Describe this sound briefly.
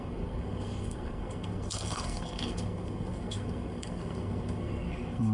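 A bite into a crispy piece of broasted chicken.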